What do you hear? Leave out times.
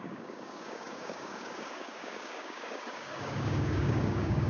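Small motor cruiser passing close by.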